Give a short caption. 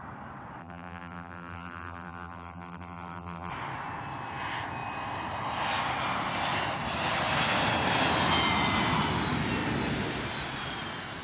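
Airplane approaching and passing close by: its engine noise grows steadily louder, with high whining tones that fall in pitch as it goes past.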